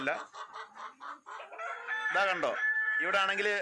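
Domestic rooster crowing once, about two seconds in, a pitched call of about a second ending on a held high note, between a man's spoken words.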